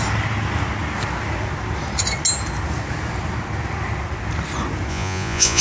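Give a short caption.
A few light metallic clicks and clinks from a combination wrench being handled.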